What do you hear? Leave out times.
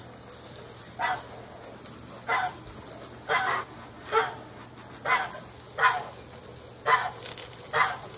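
Geese honking several times over a quiet background.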